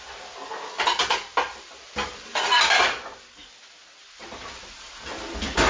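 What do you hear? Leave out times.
Pots and pans clattering as they are rummaged through.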